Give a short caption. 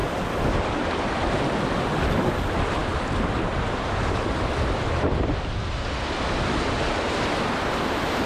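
Whitewater rapids of a river at high water, rushing and splashing around a kayak as it runs through waves, with wind buffeting the camera microphone.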